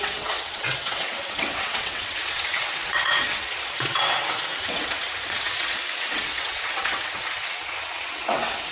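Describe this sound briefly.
Sliced onion frying in hot oil in a metal kadai, a steady sizzle, stirred with a spatula that scrapes and clinks against the pan several times.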